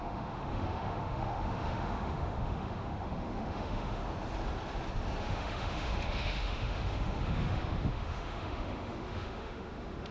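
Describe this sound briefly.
Steady rumble of a bicycle rolling over cobblestones, with wind buffeting the camera microphone, heavy in the low end.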